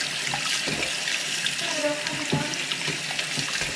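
Kitchen tap running into a stainless steel sink as cooked mud crabs are rinsed and cleaned by hand, water splashing with scattered small knocks.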